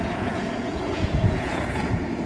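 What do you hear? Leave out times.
Skateboard wheels rolling on asphalt as riders come down the street.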